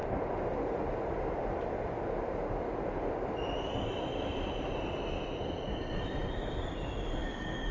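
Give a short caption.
New York City Subway R62A car running on the 1 line, heard from aboard: a steady loud rumble of wheels and running gear.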